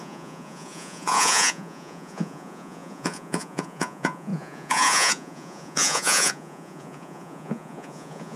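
Steel brick trowel scraping and working mortar on brickwork in three loud scrapes, with a fainter one near the end. Between them comes a quick run of about seven light taps as the trowel knocks a brick down to the line.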